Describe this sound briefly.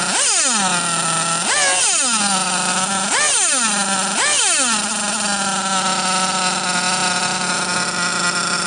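.28 nitro RC buggy engine, running out of the chassis, idling steadily while its throttle is blipped.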